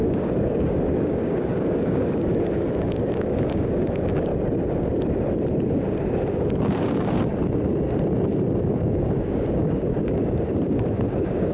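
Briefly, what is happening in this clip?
Steady wind noise on the microphone of a 2007 Triumph Sprint ST 1050 motorcycle at road speed, over its engine and tyres on a wet road.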